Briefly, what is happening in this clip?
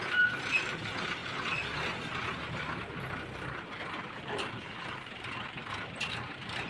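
JCB 3DX backhoe loader's diesel engine running under load close by, as the machine digs and loads. Scattered knocks of soil and stones are heard, along with a few short high tones.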